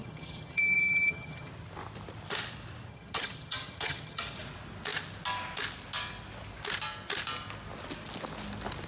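A shot timer's start beep, then about a dozen sharp single shots from a GHK M4 gas-blowback airsoft rifle (GBL short bolt) over about five seconds. Several shots are followed by a brief metallic ring, as from BBs striking steel targets.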